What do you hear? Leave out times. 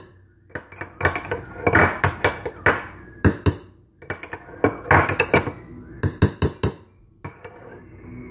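A metal spoon clinking and knocking against a stainless steel mixer jar while a lump of butter is spooned in with other batter ingredients.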